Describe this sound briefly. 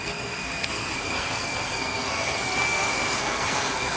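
Mini tricopter's three 18 g brushless motors with 7x6 slowfly propellers.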